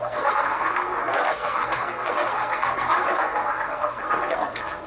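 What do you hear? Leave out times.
Kittens clawing and scrambling on a carpet-covered ring scratcher.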